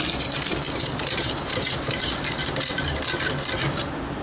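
Metal wire whisk stirring a thin, foamy liquid in a glass mixing bowl, its wires clinking rapidly against the glass with a light ringing tone. The whisking stops shortly before the end.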